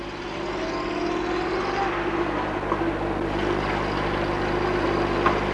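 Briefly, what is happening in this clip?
A car driving by amid street traffic.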